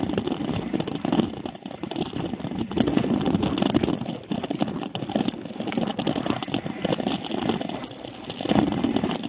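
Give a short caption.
Mountain bike ridden along a rough dirt trail.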